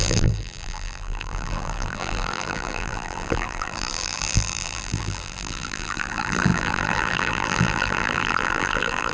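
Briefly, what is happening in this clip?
Scuba diver breathing through a regulator underwater.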